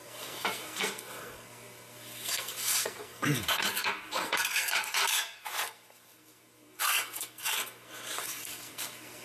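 A bent sheet-steel patch piece clanking and scraping against a steel workbench top as it is picked up, turned and set down: irregular light metal knocks and rubs, busiest in the middle and again a little later.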